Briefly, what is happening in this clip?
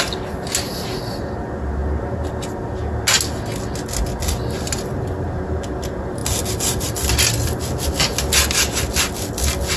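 A long kitchen knife sawing and scraping through a baked cassava pone in its pan, in short, irregular repeated strokes.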